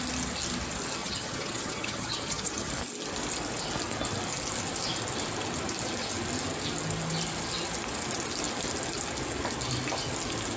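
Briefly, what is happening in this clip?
Spice-coated chicken pieces frying in hot oil in a pan: a steady sizzle with fine crackling throughout.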